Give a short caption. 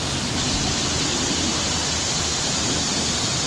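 Steady drone of cicadas.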